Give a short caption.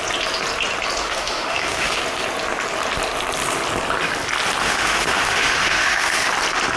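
Cornstarch-coated sweet corn kernels deep-frying in hot oil in a kadhai.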